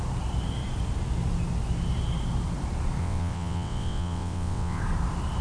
Paved bike trail, Ouabache State Park, Bluffton, IN, USA - Insects and cars
Insects and cars along the paved bike trail, Ouabache State Park, Bluffton, IN
13 April